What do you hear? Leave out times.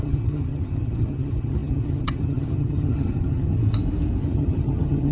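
Hands folding a soft flatbread wrap, with scattered small clicks and rustles, over a steady low rumble and hum.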